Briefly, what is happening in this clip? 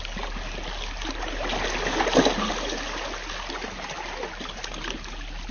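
Small waves lapping and splashing against a rock breakwater at the water's edge.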